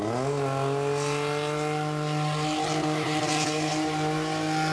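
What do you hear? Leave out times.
BMW E30's engine held at high revs during a burnout, its rear tyres spinning and squealing. The engine pitch dips and climbs back several times.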